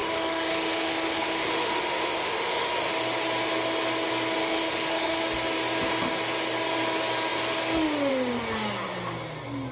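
NutriBullet blender motor running with a steady whine, then switched off about eight seconds in, its pitch falling as it spins down. The half-frozen bananas and blueberries are not blending through, which she puts down to not letting the bananas thaw enough.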